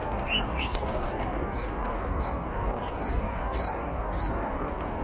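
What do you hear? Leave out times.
Small birds chirping.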